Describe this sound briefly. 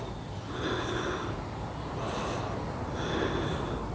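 A woman breathing slowly and audibly through the nose, faint.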